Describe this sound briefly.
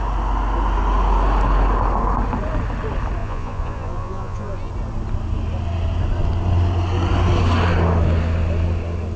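Cars passing close along the road.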